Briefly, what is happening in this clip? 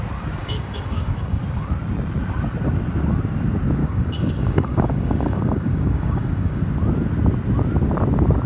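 Steady road-traffic noise, mostly motorbikes and scooters passing on a busy road.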